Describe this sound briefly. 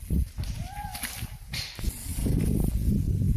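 Mountain bikes rolling down a dirt trail, under a gusty low rumble of wind on the microphone.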